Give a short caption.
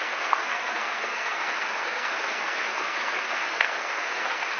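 Small waterfall spilling in thin streams down mossy rock ledges.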